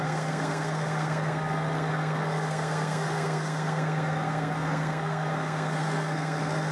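Metal lathe running steadily while its insert cutting tool turns the face of a spinning metal part: a constant low hum with an even machining noise over it.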